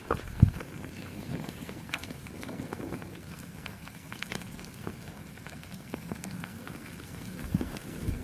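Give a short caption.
Slow-moving lava flow, its cooling crust making faint, scattered crackles and clicks like light rain.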